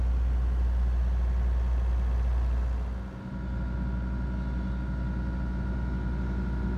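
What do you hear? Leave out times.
MQ Power WhisperWatt 45 diesel generator running steadily, its Isuzu B-4BG1 four-cylinder diesel giving a constant low hum.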